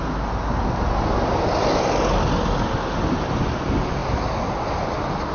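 Street traffic rumble, swelling as a vehicle passes about one and a half seconds in.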